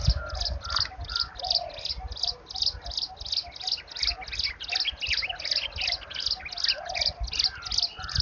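Jungle prinia calling: a steady series of short, high notes repeated about three times a second, stopping about a second before the end.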